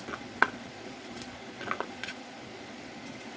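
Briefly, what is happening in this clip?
Kitchen knife cutting peeled elephant foot yam held in the hand, with a few sharp clicks and taps of the knife and yam pieces against a ceramic plate.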